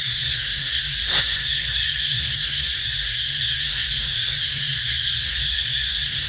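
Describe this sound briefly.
Steady, shrill chorus of forest insects, with a few short clicks scattered through it.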